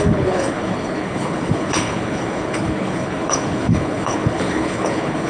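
A metal spoon stirring dry flour and milk powder in a glass bowl: a soft scraping with a handful of separate clicks as the spoon knocks against the bowl.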